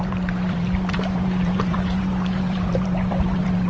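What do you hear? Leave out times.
Small woodland brook trickling steadily.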